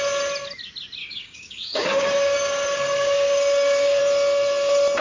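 Small electric motor of a DIY toy tractor spinning up with a quick rising whine and settling into a steady high hum. It cuts off just under half a second in, then spins up again about one and a half seconds in and runs on. Birds chirp in the gap.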